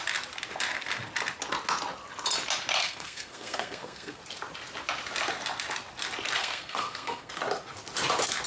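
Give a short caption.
Dogs eating dry kibble from stainless steel bowls: irregular clinks and clicks of kibble and muzzles against the metal.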